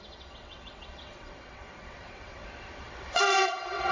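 Freight train hauled by Bombardier TRAXX electric locomotives approaching, its running noise slowly growing louder; about three seconds in the lead locomotive gives one short, loud horn blast. Faint bird chirps at the start.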